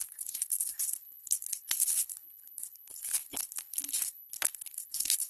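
Clear plastic packaging crinkling in irregular bursts as a bagged phone screen protector is handled and turned over.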